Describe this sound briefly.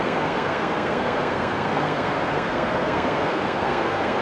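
Steady, even hiss with nothing else: the background noise of the studio audio track while the hosts are silent.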